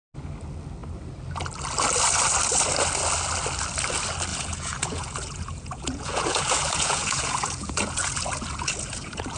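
A hooked bluefish thrashing at the surface beside the boat: water splashing and sloshing with many sharp slaps, the loudest about seven seconds in. A steady low hum sits underneath.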